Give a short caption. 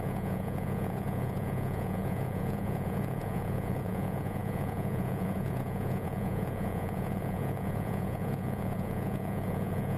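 Airbike ultralight's engine and propeller running steadily in level flight, a constant drone with no change in speed.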